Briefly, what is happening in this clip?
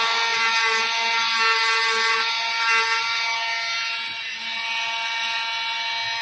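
Small handheld rotary tool with a wire-brush bit running at a steady high-pitched whine. The tone swells in short spells as the brush is pressed against a pinball coil's wire terminal lug.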